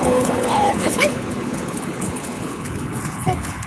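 A few brief, high, sliding vocal sounds in the first second or so, over steady outdoor street background noise.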